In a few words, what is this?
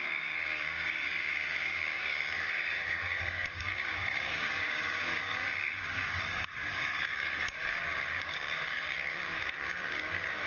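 dirt bike engine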